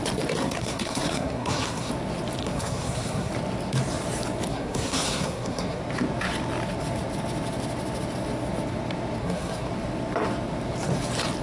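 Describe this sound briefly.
Wooden spoon stirring flour into wet banana batter in a stainless steel mixing bowl, knocking and scraping against the bowl.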